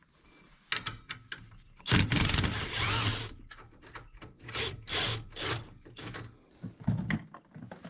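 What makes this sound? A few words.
impact wrench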